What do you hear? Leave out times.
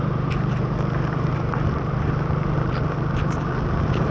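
Motorbike engine running steadily at cruising speed with a constant low hum, under wind rush and the hiss of tyres on a wet road.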